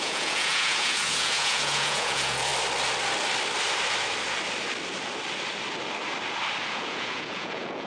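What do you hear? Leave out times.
Lockheed C-130 Hercules's four turboprop engines at takeoff power as it rolls down the runway and lifts off.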